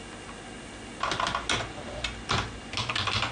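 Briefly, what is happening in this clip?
Computer keyboard keys being pressed in short irregular bursts.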